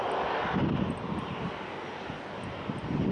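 Jet airliner engines of a Boeing 737 under pushback running with a steady rushing whine, with two louder low rumbles, one about a second in and one near the end.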